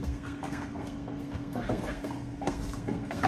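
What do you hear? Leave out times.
Two dogs playing rough: scuffling, paws and bodies knocking and scraping on the pen's mat, with brief dog vocal sounds. A steady low hum runs underneath.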